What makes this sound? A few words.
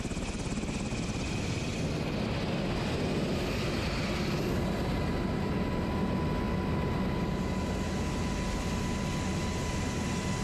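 helicopter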